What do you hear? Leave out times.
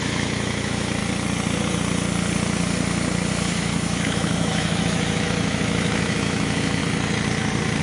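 Pressure washer's engine running steadily under load, with the hiss of water jets from an 18-inch RIDGID surface cleaner spraying across concrete.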